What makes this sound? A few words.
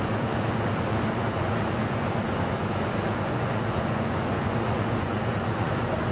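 truck engine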